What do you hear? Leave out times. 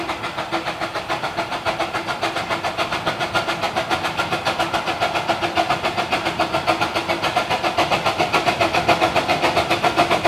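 Miniature 12¼-inch gauge steam locomotive hauling a passenger train.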